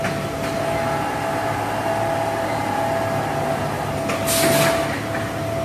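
TOPEAGLE TBH-580 direct-drive eyelet buttonhole machine running with a steady hum and whine. About four and a half seconds in, a loud hiss lasts about half a second.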